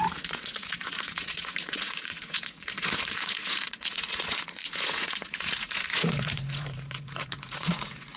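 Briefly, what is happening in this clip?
Thin plastic bag crinkling and rustling as it is handled and opened.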